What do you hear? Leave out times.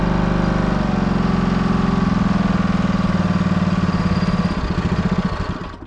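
Small OHV four-stroke petrol engine of a LUKAS hydraulic rescue-tool power unit running steadily.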